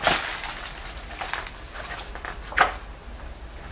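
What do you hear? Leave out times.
Pages of a picture book being handled and turned: paper rustling with a few sharp flicks.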